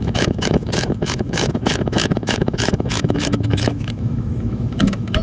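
Ratchet wrench clicking as a bolt on a car seat's bracket is turned, about five clicks a second for roughly four seconds, then a few louder, sharper clicks near the end.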